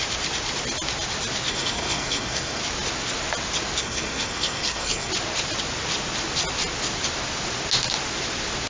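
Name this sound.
paper rubbing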